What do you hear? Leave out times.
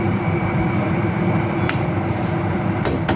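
A spoon stirring curry in a kadai, clinking and tapping against the pan now and then, over a steady fan-like hum.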